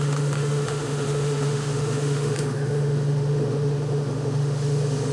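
A faint airy hiss of a drag being drawn through an e-cigarette dripper atomizer for about two and a half seconds, then a soft exhale of vapour near the end. Both sit over a steady low hum that is the loudest thing throughout.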